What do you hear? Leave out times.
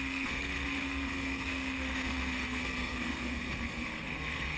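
Yamaha YZF600R Thundercat's inline-four engine running under way.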